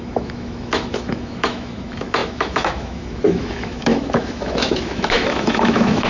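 Soft rustling and a scatter of light taps and clicks as a person rises from an upholstered chair.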